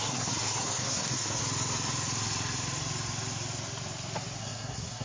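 A small engine running with a steady low hum, growing louder about a second in and then slowly fading.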